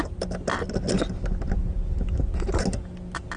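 Key blank held in a handle being pushed into and worked in a pin-tumbler lock cylinder held in a vise while impressioning the lock: a few sharp metallic clicks and scrapes, the loudest a little after half a second in and near the end, as the blank is forced against the pins to mark where they bind.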